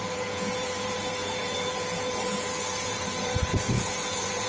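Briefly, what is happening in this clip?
Black & Decker HVLP400 electric paint spray gun switched on and running while spraying paint: a steady rushing air noise with a high motor whine.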